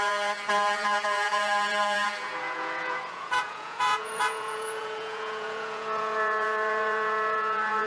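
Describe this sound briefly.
Several emergency sirens wailing at once, their pitches rising and falling and overlapping, with a lower siren slowly winding down beneath them and a few short blasts.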